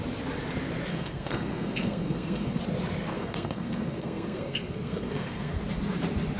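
A few short, high bird chirps and scattered light clicks and ticks over a faint steady background.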